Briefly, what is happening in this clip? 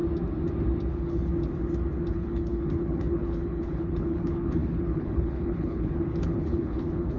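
Car driving at motorway speed, heard from inside the cabin: a steady low drone of tyre and engine noise.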